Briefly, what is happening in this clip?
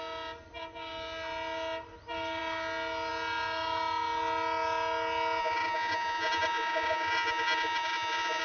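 Twin WDM-3A diesel locomotives blare their horn in one long multi-tone blast, broken only for moments.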